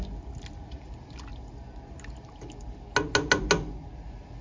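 Soup being stirred in a pot with a utensil, with liquid sloshing and faint clicks. About three seconds in come four or five quick, sharp, ringing knocks of the utensil against the pot.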